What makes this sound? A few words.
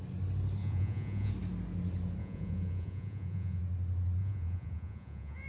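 cat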